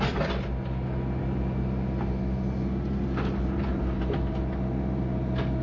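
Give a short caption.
A construction machine's diesel engine running steadily at working speed.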